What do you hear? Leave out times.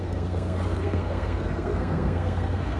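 Steady low hum and background noise of an airport terminal interior, with faint voices.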